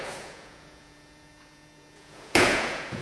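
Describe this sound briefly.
Karate gi sleeves snapping and feet striking the floor as basic blocks and strikes are thrown: about nine sharp cracks, some in quick pairs, each trailing off in echo.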